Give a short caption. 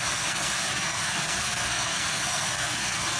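Water at a rolling boil in a pan over a gas burner, giving a steady hiss with no break.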